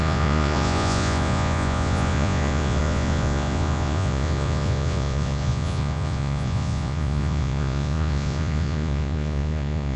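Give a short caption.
Freight train rolling past: continuous rumble and clatter of cars on the rails.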